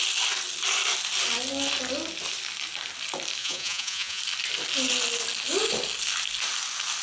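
Beef slices sizzling in a nonstick frying pan in their own rendered fat, no oil added, as they are turned over with a plastic slotted spatula, with scraping and a few light taps of the spatula on the pan.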